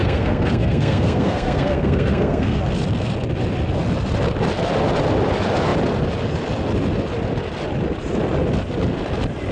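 Wind buffeting the microphone, a steady rough rumble, with faint voices coming in near the end.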